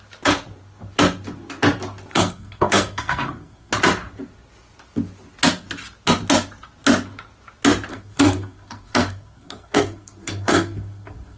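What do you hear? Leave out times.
Irwin one-handed plastic bar clamps being released and taken off one by one.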